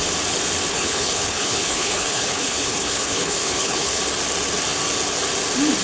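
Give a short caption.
Chicken of the woods mushroom strips sizzling steadily in olive oil in a frying pan.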